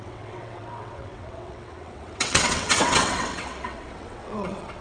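A heavily loaded barbell racked with a sudden metallic clank about two seconds in, together with a man's strained shout that fades over about a second.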